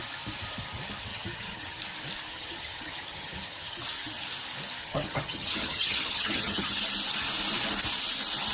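Onion paste frying in oil in an aluminium pot, a steady sizzle. About five and a half seconds in it gets louder, as garlic-ginger-green chili paste goes in and is stirred with a wooden spoon.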